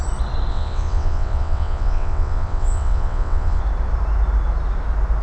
Berlin, Buch, Am Sandhaus - forest edge, former Stasi hospital, birds, Autobahn drone
morning birds /w traffic drone
(remote microphone: AOM5024/ IQAudio/ RasPi Zero/ LTE modem)
Deutschland, 4 March, 06:30